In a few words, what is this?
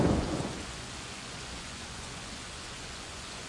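thunderstorm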